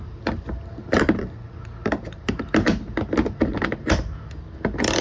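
Scattered clicks and knocks of hand tools being handled as a 10 mm socket and ratchet are readied and set onto bolts, with a short, noisier burst near the end.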